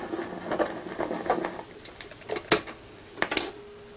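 Turntable stylus riding a groove cut into an old CD: the playback ends and the needle gives scattered clicks and crackles. About three seconds in there is a short cluster of louder clicks as the tonearm is lifted off the disc.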